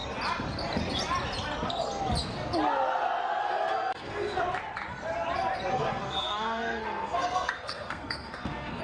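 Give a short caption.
Basketball game in an echoing sports hall: a ball bouncing repeatedly on the court floor while players and spectators shout and call out.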